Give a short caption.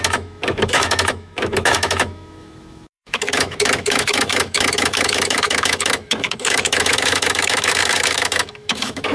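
Electric typewriter being typed on.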